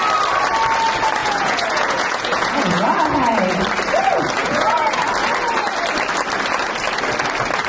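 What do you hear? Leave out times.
Audience applauding steadily, with voices calling out over the clapping.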